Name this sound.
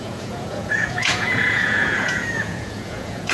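rooster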